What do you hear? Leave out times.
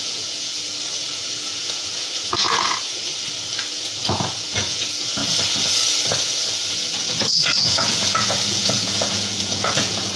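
Food sizzling steadily in a pot on the stove while a metal utensil stirs and scrapes, with scattered clinks and knocks of metal against the steel pots.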